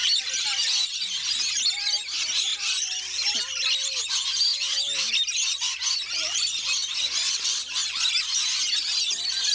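A large flock of rainbow lorikeets screeching and chattering without a break, a dense, shrill din.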